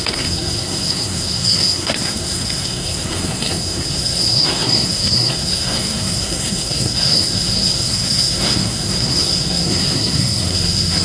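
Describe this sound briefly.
Insects trilling steadily in a high, continuous chorus with short breaks.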